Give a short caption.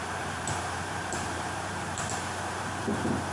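Computer mouse clicking about a dozen times at irregular intervals, faint, over a steady low electrical hum.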